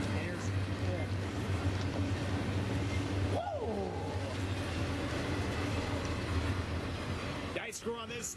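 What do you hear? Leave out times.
Double-stack intermodal well cars of a freight train rolling past: a steady rumble of wheels on rail.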